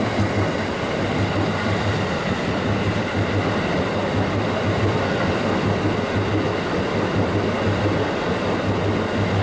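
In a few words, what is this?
train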